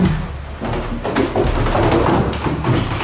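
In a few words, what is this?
laundry basket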